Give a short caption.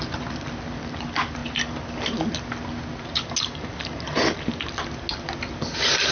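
Mouth sounds of eating seafood.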